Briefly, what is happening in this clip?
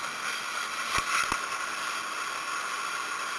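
Boat running at speed over open water: a steady hiss of wind and spray on the camera with a faint motor drone.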